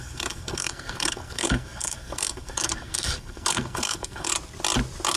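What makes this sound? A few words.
ratchet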